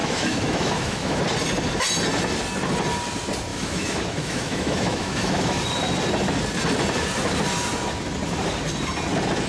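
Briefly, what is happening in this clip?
Freight train tank cars rolling past: a steady loud rumble of steel wheels on rail with a clickety-clack over the rail joints, and now and then a faint, brief wheel squeal.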